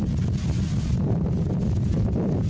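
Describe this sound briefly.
Wind buffeting the microphone: a loud, steady low rumble, with faint scattered clicks and splashes of water above it.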